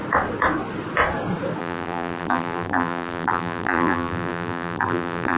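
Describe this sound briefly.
Chalk tapping and clicking against a chalkboard while writing, about a dozen faint, sharp taps at irregular intervals.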